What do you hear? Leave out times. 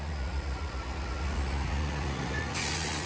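Chiltern Railways diesel multiple units, a Class 165 and a Class 168, running through the station.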